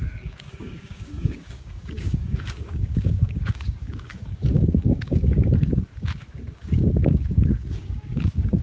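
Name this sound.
goat herd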